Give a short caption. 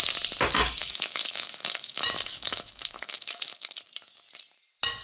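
A small sausage sizzling and crackling in hot oil in a tiny frying pan, with a few light knocks scattered through.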